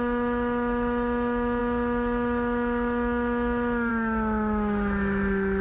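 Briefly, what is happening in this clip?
Electric motor and propeller of a Finwing Penguin RC plane, heard from its onboard camera.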